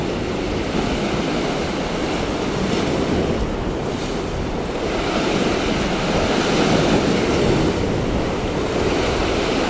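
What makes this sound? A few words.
waves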